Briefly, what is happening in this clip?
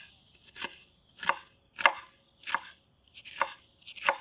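Chef's knife slicing a bell pepper on a wooden cutting board: a series of sharp knocks as the blade cuts through and meets the board.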